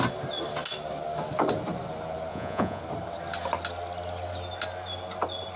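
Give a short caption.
Cordless drill running into a timber stud frame.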